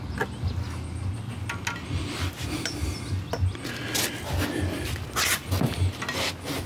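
Gloved hands working a flexible curve ruler against square steel tubing on concrete: faint rubbing and scraping with scattered light clicks and taps, the loudest a brief scrape just before five and a half seconds in.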